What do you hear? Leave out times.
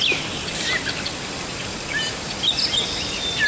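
Small birds chirping, many short high notes and quick falling calls scattered irregularly throughout, over a steady outdoor background hiss.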